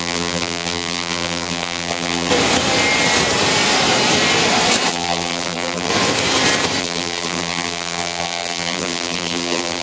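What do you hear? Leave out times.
Racing kart engines running on a circuit, several heard at once, their pitch rising and falling as they accelerate out of and slow into corners.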